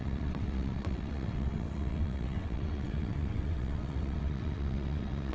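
Steady low rumble of an Airbus A320's engines and airflow heard inside the cabin during the descent, with a faint high whine above it. Three short sharp clicks stand out: two in the first second or so and one near the end.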